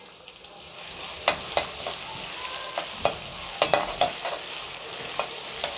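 Finely chopped onion frying in hot oil in a metal kadai, with a steady sizzle that grows about half a second in. A perforated metal spatula stirs it, clicking and scraping against the pan now and then.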